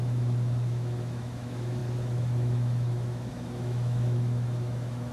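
Piper PA-31 Navajo's twin six-cylinder Lycoming piston engines and propellers droning steadily, heard from inside the cabin. The hum swells and dips about every two seconds, the beat of two propellers turning at slightly different speeds.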